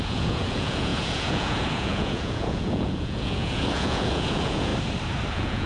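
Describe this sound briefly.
Surf breaking on a sandy shore, mixed with steady wind rumbling on the microphone.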